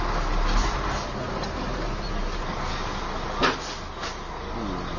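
Mercedes-Benz Axor 1840 truck's diesel engine running as the truck creeps forward at low speed, heard from inside the cab, with a sharp knock about three and a half seconds in.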